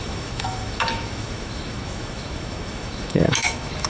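A single light metallic clink about a second in, with a brief ringing tone after it, preceded by a softer ping: a metal socket knocking against the engine's metal hardware while the pickup tube brace bolt is snugged by hand.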